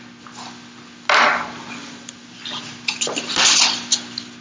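Sheets of paper being handled: a soft rustle about a second in, then a run of crinkling and crackling near the end, over a faint steady room hum.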